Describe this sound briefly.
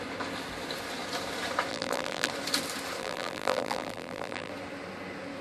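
Case excavator's engine running as its bucket tears into a brick house, with wood and debris cracking and crashing.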